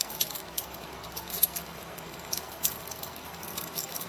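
Metal links of a heavy silver-tone chain necklace clinking and jingling in irregular light clinks as hands work to untangle it.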